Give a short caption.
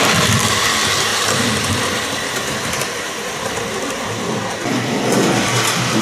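Model railway locomotives running on the layout: a steady electric motor whirr with wheels rattling along the track, swelling and fading as they pass.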